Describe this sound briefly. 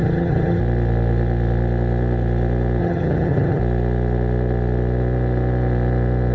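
2018 Audi S4's turbocharged 3.0-litre V6 cold-starting through the stock exhaust in dynamic mode.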